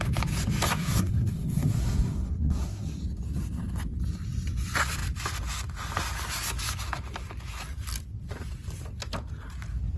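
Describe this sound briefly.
Handmade paper folder being handled and its paper and vellum pages turned: irregular rustling and scraping of paper.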